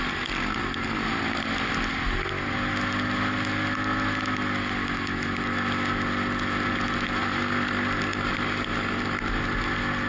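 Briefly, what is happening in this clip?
Quad bike (ATV) engine running under way, its pitch dipping and climbing several times as the throttle is eased and opened, with a few sharp knocks from the ride.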